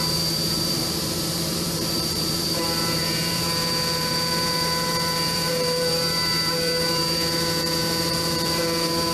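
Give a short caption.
Haas MiniMill2 CNC mill's spindle driving a cutter through aluminum under flood coolant: a steady machine whine made of several tones, with coolant hiss, the tones shifting slightly as the cut goes on.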